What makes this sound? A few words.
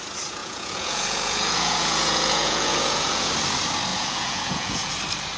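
car engine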